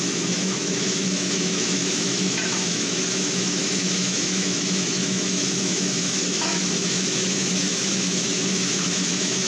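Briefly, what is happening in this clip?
Metal pots and utensils clinking and knocking.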